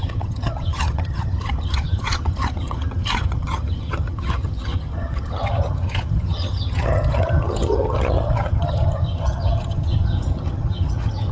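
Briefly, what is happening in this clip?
Doberman eating raw chicken and organ meat from a stainless steel bowl.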